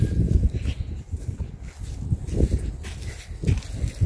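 Footsteps on bare dirt as a person and a llama walk along together, soft irregular steps over a steady low rumble.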